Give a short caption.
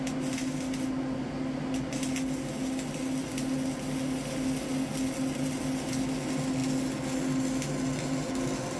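A steady hum throughout.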